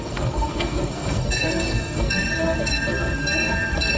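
Disneyland Railroad steam train running along the track with a steady rumble and clatter. From about one and a half seconds in, the steel wheels squeal in short, uneven bursts as the train rounds a curve.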